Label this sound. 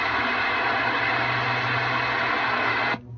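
radio static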